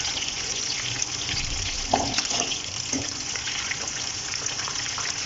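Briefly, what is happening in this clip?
Marinated, flour-coated chicken pieces shallow-frying in hot oil in a pan: a steady sizzle with fine crackling. A couple of sharper knocks come from the metal tongs and wire skimmer touching the pan.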